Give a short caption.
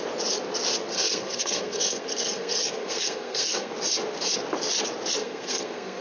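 Paintbrush brushing white paint onto a moulded pedestal.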